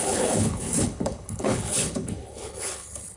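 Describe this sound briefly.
Plastic-sheathed electrical cable being pulled and handled against wooden wall framing: irregular rustling and scraping with scattered light knocks.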